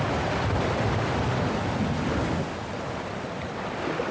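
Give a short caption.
A steady rushing noise, like surf or running water, that swells and eases slowly.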